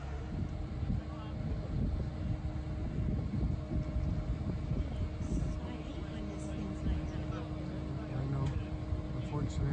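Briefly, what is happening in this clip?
Diesel engines of parked fire trucks idling steadily.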